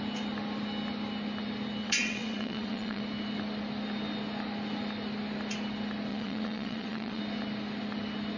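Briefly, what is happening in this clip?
Automatic TIG welding machine welding a tank's circular seam: a steady hum and hiss from the arc and machine, with a few sharp clicks.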